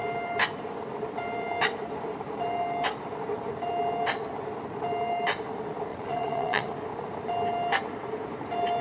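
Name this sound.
level crossing bell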